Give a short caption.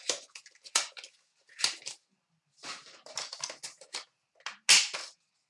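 Trading-card packaging and cards being handled: irregular rustling and crinkling of wrappers and cardboard, broken by sharp clicks and knocks of cards and hard plastic card holders being set down.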